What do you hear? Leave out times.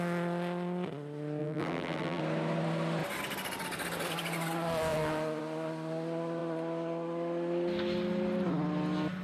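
Rally car engines accelerating hard through the gears. The pitch climbs in each gear and drops at each shift, and the sound jumps abruptly a few times between passes.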